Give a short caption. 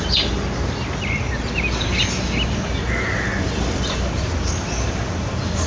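Small birds chirping in short high calls over steady outdoor background noise.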